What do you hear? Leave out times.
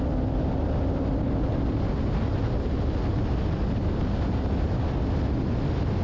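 Steady wind and road noise of a 2023 Dodge Challenger widebody cruising at highway speed.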